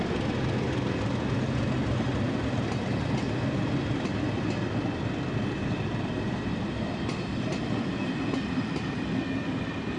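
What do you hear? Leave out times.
ČD class 749 diesel locomotive running past with its passenger train, its engine drone growing louder as it approaches.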